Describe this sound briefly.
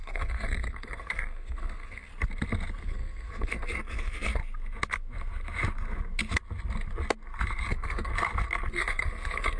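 Water sloshing and splashing against a small boat's side, with wind rumbling on the microphone.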